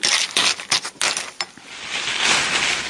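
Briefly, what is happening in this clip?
Paper sandwich wrapper being crinkled and torn open.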